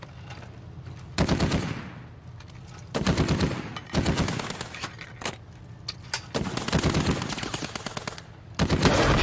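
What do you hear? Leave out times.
Battle gunfire: repeated bursts of rapid automatic weapon fire, one run of shots after another.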